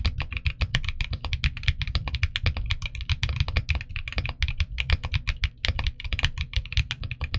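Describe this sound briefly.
TG67 V3 mechanical keyboard with Salmon tactile switches and Toffee Bunny PBT keycaps typed on quickly and continuously: a dense stream of keystrokes.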